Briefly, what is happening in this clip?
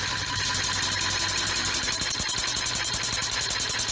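Homemade three-cylinder, six-stroke compressed-air engine running steadily through a pressure regulator, a fast, even stream of pulses with its flywheel spinning.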